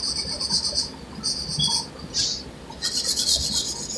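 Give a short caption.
Yellow wooden graphite pencil scratching faintly on paper in sketching strokes.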